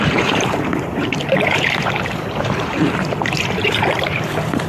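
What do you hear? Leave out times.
Choppy lake water sloshing and slapping against the hull of an Aqua Marina inflatable kayak.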